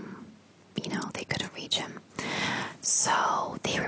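A woman whispering close to the microphone, with a brief pause near the start before the whispered words go on.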